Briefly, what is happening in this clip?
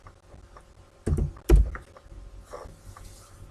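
Typing on a computer keyboard: scattered light key clicks.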